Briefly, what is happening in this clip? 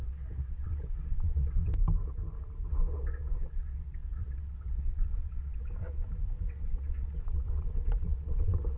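Muffled underwater sound heard through a camera held under lake water: a steady low rumble of moving water, with a few sharp clicks.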